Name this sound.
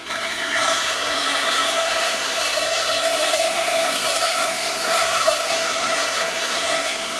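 bandsaw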